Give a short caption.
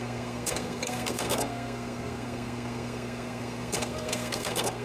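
A steady low hum under a faint hiss starts abruptly.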